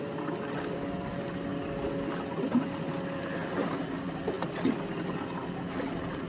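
A boat's twin engines running steadily at low speed in gear, a steady hum. Two short sharp clicks come about a third and about two-thirds of the way through.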